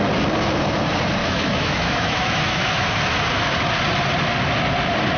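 Engines of a large Airbus display aircraft flying past low, a loud, steady rushing noise with a whining tone held through it.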